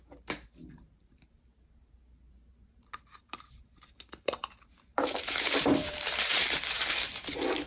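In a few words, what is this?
plastic bag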